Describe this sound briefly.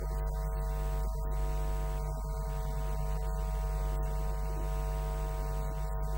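Steady electrical mains hum with a buzzy stack of overtones, unchanging throughout, with no speech heard.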